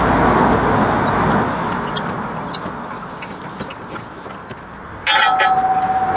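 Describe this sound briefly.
Hand-cranked bench ring roller bending a steel bar into a ring: metal clicks and clanks from the bar and rollers over a steady rolling noise.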